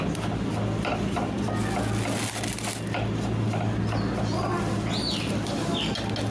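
Clay pots and aluminium foil being handled: a scatter of light taps and clinks over a steady low hum, with a few short high chirps in the second half.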